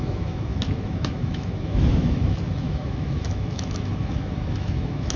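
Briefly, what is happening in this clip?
Spring-loaded plastic clothes pegs clicking as they are clipped onto and pulled off a plastic basket.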